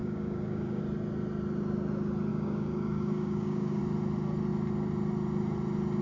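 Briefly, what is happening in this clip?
An engine running steadily at idle, one even hum with no change in pitch.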